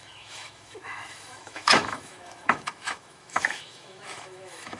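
Several sharp knocks and clicks of metal parts being handled as a control-arm bolt is worked by hand into the steel subframe bracket of a VW Mk2, the loudest about two seconds in and a quick cluster after it.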